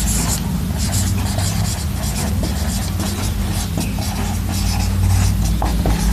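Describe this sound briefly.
Whiteboard marker writing on a whiteboard, the tip rubbing across the board in short strokes as a word is written out.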